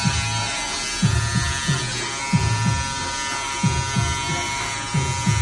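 Corded electric hair clippers buzzing steadily while trimming a boy's hair. Under the buzz runs a louder low beat of paired thumps repeating about every second and a quarter.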